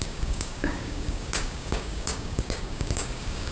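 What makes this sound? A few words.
clicking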